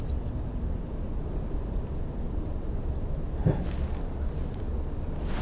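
Wind buffeting the microphone: a steady low rumble, with a couple of faint clicks of handling late on.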